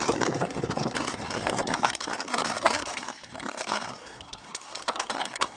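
Mountain bike ridden fast over a bumpy forest dirt trail: tyre noise with the bike rattling and knocking over roots and bumps. Busier for the first three seconds, then quieter, with a few sharp clicks about five seconds in.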